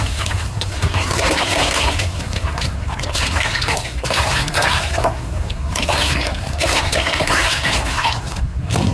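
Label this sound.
water splashing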